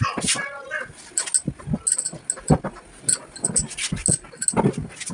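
A heavy cloth being swung and shaken out, giving a run of irregular sharp flaps and thumps, with a short whine just under half a second in.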